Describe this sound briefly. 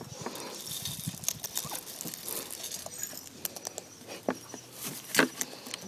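Cockatoos feeding on birdseed from a metal frying pan: irregular clicks, taps and small rattles of beaks picking at and cracking seed against the pan.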